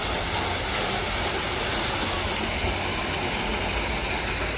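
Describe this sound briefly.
Water from a small artificial waterfall falling over rocks into a pond: a steady, even rush.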